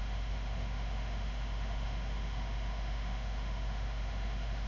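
6-inch inline duct fan running with a steady hum.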